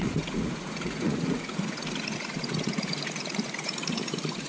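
Baitcasting reel being cranked on a topwater retrieve, a faint quick ticking that sets in about halfway through, over a low rustling of wind and handling on the microphone.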